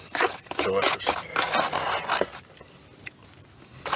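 Close-up chewing and mouth noises of someone eating a meal, with a few sharp clicks among them.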